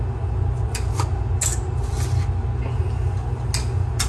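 A handful of faint clicks and rustles of someone rummaging through parts and tools looking for a piece of wire, over a steady low hum.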